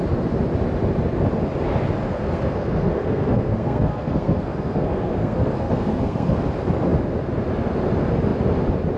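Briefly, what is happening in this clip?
Wind rushing over the microphone on a moving BMW R 1150 RS motorcycle, with the bike's boxer-twin engine running steadily underneath. A few brief gusts swell the noise.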